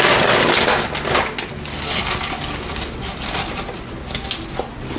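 Crisp rustling and crackling of fresh baby spinach leaves being pushed down by hand into a plastic food processor bowl, loudest in the first second or so, then fainter scattered crackles.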